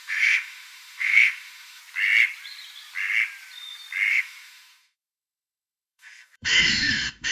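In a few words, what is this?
horse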